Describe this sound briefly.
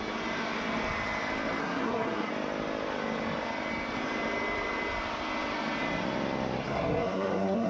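Handheld leaf blower running at speed.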